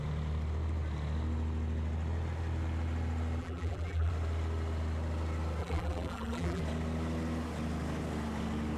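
Street semi tractor's diesel engine running loud and steady, a deep drone that holds nearly one pitch, with slight shifts in tone partway through.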